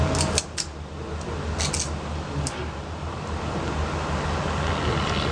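Steady low mechanical hum, like a fan or air-conditioning unit, with a few light clicks and crackles about a half, one and a half and two and a half seconds in from a macaque picking through peanut shells on a tiled floor.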